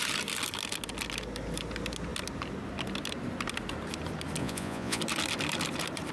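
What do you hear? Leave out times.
Irregular clicks and rustling of hand-tool work under a motorcycle oil pan: the drain bolt being refitted with a new aluminium washer and snugged lightly with a hex bit on a wrench.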